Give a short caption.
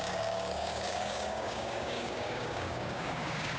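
Track cars passing at speed on a circuit, including the Evotech-tuned Audi RS6: engines revving and several fly-bys that rise and fall in pitch.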